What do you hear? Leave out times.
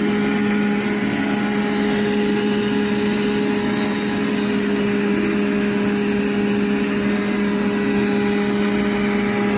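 Roborock S5 robot vacuum running on carpet.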